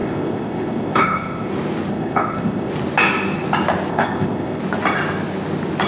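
Wooden spatula stirring and tossing noodles, meat and carrots in a frying pan, knocking against the pan about eight times with short ringing clanks, over a steady low sizzle.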